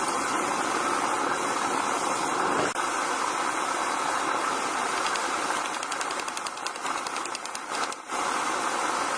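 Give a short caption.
Steady roaring hiss of a running forge, with a few faint knocks.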